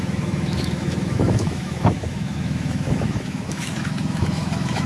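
A motor engine running steadily with an even low pulse, with a few short knocks, the loudest about two seconds in.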